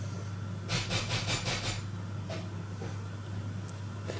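Building work going on elsewhere in the house: a quick run of rasping strokes lasting about a second, then a single click, over a steady low hum.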